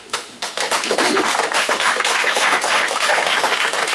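Audience applauding: a few scattered claps at first, then full, dense applause from about a second in.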